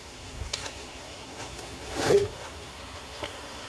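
Footsteps on fallen plaster and debris strewn across a floor, a few faint scuffs with one louder step about two seconds in.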